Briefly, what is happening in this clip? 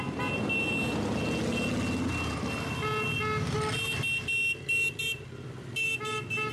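A procession of motorcycles riding past, engines running and revving up and down, with horns tooted repeatedly, sometimes in quick runs of short blasts.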